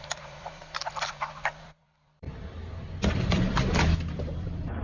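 A car tyre rolls over a row of toothpaste tubes, with a few sharp cracks as the tubes split. After a short break, the tyre rolls onto water balloons: a run of sharp pops and splashing as they burst, and another pop near the end.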